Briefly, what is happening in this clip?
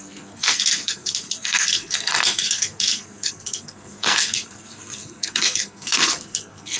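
A black plastic courier bag around a parcel being slit with a box cutter and torn back by hand: irregular crinkling and crackling of plastic.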